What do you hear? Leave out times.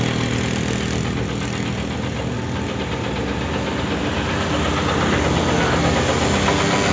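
Motor vehicle engines running, rising and falling as vehicles pass.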